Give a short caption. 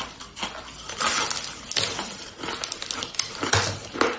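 Teeth biting and crunching through a frozen block of pink ice.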